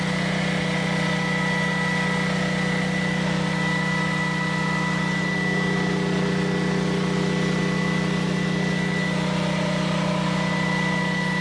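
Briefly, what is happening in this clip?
The 19 hp Generac overhead-valve engine of a 10,000-watt generator running steadily at its governed speed. It is fed from a temporary gravity fuel line and is running again after its carburettor was cleaned.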